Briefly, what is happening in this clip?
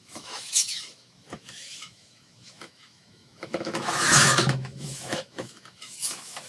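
Paper being cut and handled: a series of short, irregular rasping cuts and rustles.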